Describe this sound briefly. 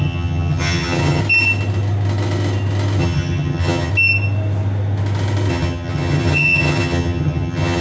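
OTIS passenger elevator car travelling upward with a steady hum.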